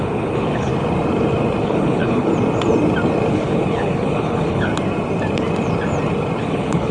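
Marsh ambience: a steady background hiss with faint, scattered bird chirps and four sharp clicks, the loudest about five seconds in.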